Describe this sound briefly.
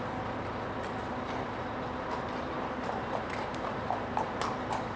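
Steady hum of a running vehicle engine with street noise.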